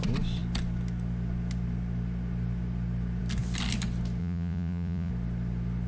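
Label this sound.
keyboard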